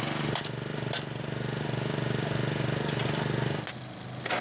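A thermite rail-weld shearing machine running steadily on its engine-driven hydraulic drive, with two sharp metallic cracks in the first second or so as the excess weld metal is sheared off the rail. The engine sound cuts off near the end with a crack, followed by light metal clinks.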